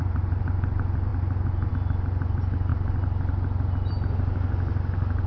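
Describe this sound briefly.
Motorcycle riding in slow city traffic, heard from the rider's helmet camera: a steady low engine drone from the Honda CB150R's single-cylinder engine.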